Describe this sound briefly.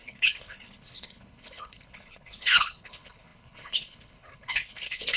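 Backyard chickens feeding from scattered feed, giving short, scattered chirps and clucks, a few louder than the rest.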